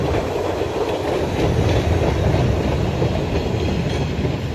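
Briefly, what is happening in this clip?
Restored 1963 Boston Red Line 01400-series electric subway cars passing by on the rails: a loud rumble of wheels and running gear that swells as the cars come alongside and fades as they move off.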